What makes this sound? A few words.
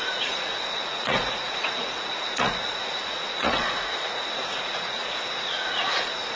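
footsteps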